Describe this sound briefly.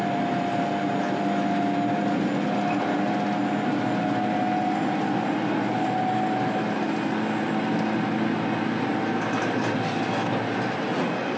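Running sound heard inside a JR Kyushu 817 series electric train's motor car: a steady rumble of wheels on rail with a faint steady whine.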